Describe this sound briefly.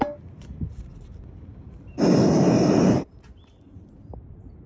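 Food-preparation sounds.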